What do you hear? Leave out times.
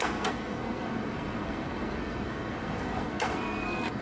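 Steady mechanical hum with no speech.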